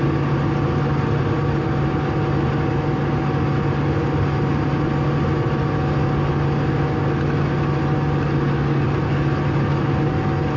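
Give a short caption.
Tractor engine running steadily with a constant low hum.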